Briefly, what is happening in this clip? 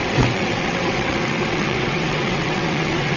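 A machine running steadily with a constant low hum, loud in the enclosed space.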